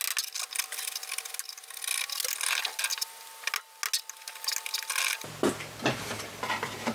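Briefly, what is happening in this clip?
Wood chisel paring out a small mortise by hand.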